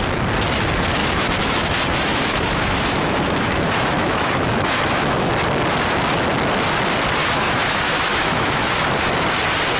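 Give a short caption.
Loud, steady wind noise on a motorcycle-mounted camera's microphone while riding at road speed, with the motorcycle's engine running underneath.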